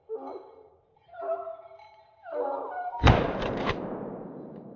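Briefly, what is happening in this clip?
Beagles baying in short, repeated calls as they run a snowshoe hare.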